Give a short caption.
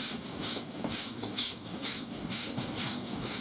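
S&DJR 7F 2-8-0 steam locomotive working a train, its exhaust beats and steam hiss coming back along the coaches in a fast, even rhythm.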